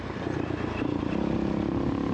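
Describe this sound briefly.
Kawasaki KLR650 single-cylinder four-stroke dirt bike engine running under way, its pitch dropping and climbing again several times as the throttle is rolled off and opened.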